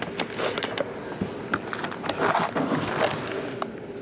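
A shrink-wrapped trading card box being picked up and handled: scattered light clicks and brief rustles of its cellophane wrap.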